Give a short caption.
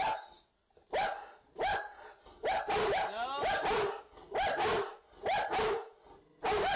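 Dog barking loudly and repeatedly, in runs of quick barks with short pauses between.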